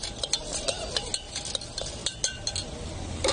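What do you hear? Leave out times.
Long steel spoon clinking rapidly against the inside of a stainless-steel tin as puffed rice is tossed with spices to mix jhal muri.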